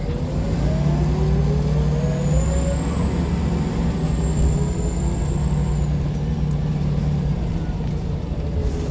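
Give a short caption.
Scania L94 bus heard from inside the passenger saloon on the move: a steady low engine drone.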